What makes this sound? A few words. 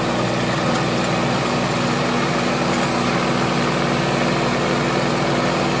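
tractor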